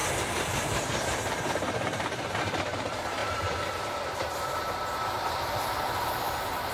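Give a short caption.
Freight train of tank cars and gondola wagons rolling past, steel wheels clattering over the rail joints.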